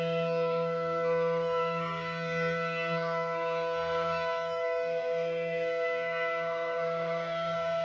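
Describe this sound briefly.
ACA Allertor 125 outdoor warning siren, reverse-wired, sounding a steady Alert signal. Its chord of several held tones swells and fades slowly as the head rotates.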